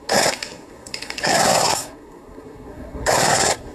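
VFC HK416 airsoft electric gun firing three short full-auto bursts, its gearbox cycling rapidly. The middle burst is the longest.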